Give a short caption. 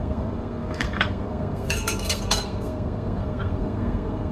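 Food sizzling on a flat steel teppanyaki griddle, with scattered scrapes and clicks of a metal spatula on the steel over a steady low hum.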